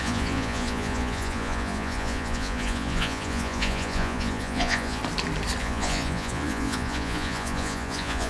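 A litter of puppies eating together from a shared round metal feeding dish: steady wet lapping and smacking, scattered with many small clicks.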